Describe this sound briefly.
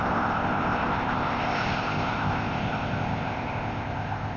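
Airbus A319 jet engines running as the airliner taxis along the runway.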